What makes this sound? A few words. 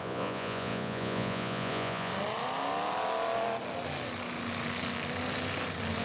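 car engine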